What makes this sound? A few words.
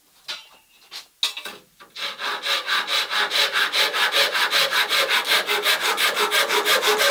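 hand tool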